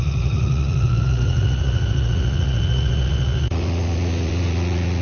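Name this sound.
airboat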